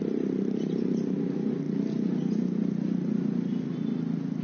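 Steady low drone of road traffic, the engines and tyres of many vehicles running together.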